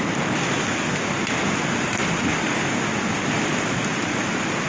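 Steady rain together with a rain-swollen, fast-flowing river, heard as a continuous even hiss. A sharp tick about one and a half seconds in and a fainter one about two seconds in.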